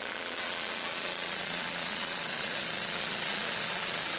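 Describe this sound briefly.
Engine fed by a Thunderstorm Generator plasmoid fuel processor running steadily with its valve opened right up.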